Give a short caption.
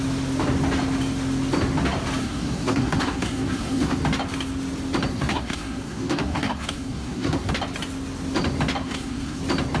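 Aluminium foil container press line running: the press and foil feed make a rhythmic clatter of repeated knocks and clicks over a steady hum.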